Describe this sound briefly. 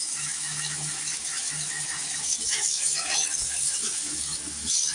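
Water spraying or running in a workshop, a steady hiss over a low machine hum that swells and fades, with a few scattered knocks.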